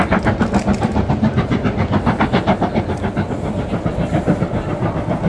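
Steam locomotive chuffing in a steady rhythm of about six or seven exhaust beats a second as it hauls its train, over a low rumble.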